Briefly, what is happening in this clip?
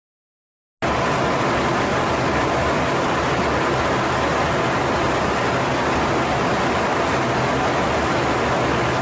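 Steady in-flight noise inside the flight deck of a USAF RC-135.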